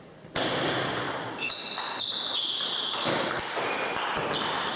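Table tennis rally: the ball clicking off the bats and the table, with high squeaks of shoes on the wooden floor. A steady loud hiss starts suddenly about half a second in.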